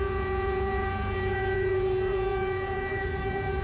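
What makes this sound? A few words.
siren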